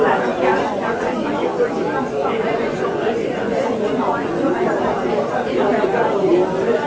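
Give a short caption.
Many people talking at once in a large room: a steady hubbub of overlapping conversation, with no single voice standing out.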